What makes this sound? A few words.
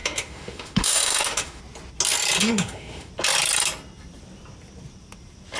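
ratchet wrench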